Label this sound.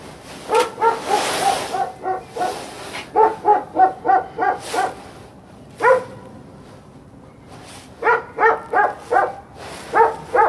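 dog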